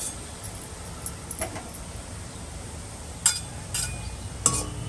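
Metal spatula clinking and scraping against a steel kadhai while lifting out fried onions: a few sharp, irregular metallic clinks, the loudest ones in the second half.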